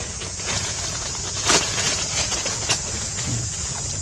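Dry leaves crackling and rustling as a baby macaque squirms in a bed of leaf litter, a few sharp crackles in the middle, the loudest about two seconds in. Under it runs the steady high chirring of insects.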